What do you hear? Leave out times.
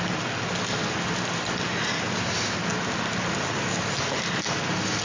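Burlap ribbon rustling and crinkling faintly as it is handled and folded into loops.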